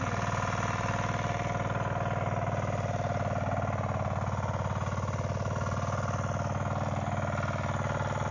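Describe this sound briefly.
KisanKraft 9 HP single-cylinder diesel power weeder running steadily under load while ploughing, with a fast, even diesel knock.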